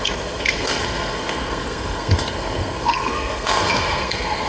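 Badminton rally: sharp racquet hits on the shuttlecock, the loudest about three and a half seconds in, with brief high squeaks of shoes on the court.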